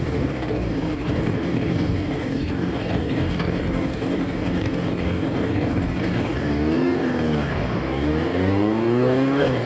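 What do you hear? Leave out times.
Honda CB500 Four's air-cooled inline-four engine idling steadily.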